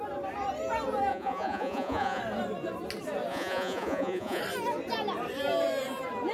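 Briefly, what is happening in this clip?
Crowd of spectators chattering and calling out, many voices overlapping at once.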